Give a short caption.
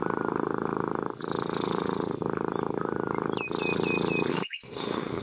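Domestic cat purring loudly and steadily.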